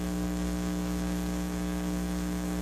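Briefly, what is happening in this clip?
Steady electrical mains hum, a low buzz with several overtones.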